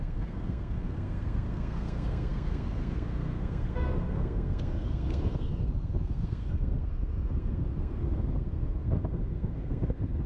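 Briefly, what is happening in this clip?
Wind rushing over the microphone on a moving Kymco Xciting 250i maxi-scooter, with the scooter's engine running under it at steady road speed.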